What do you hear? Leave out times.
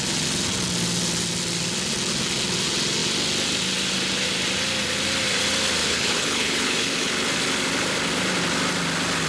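Modified pulling tractor's engine running at full throttle under load while it drags the brake sled, loud and steady with a slowly shifting pitch.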